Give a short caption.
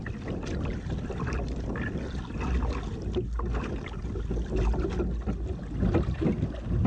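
Wind buffeting the microphone over sea water sloshing and splashing against the hull of a small outrigger canoe, a steady rushing noise heaviest in the lows.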